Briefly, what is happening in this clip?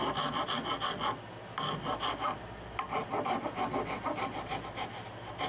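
A metal hand file rasping back and forth along the edge of an oak board, shaping it. The strokes come quickly and steadily, broken by a few brief pauses.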